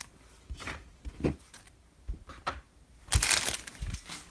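Trading cards and their pack wrappers being handled and cleared off a table: scattered light taps and rustles, with a louder crinkling rustle about three and a half seconds in.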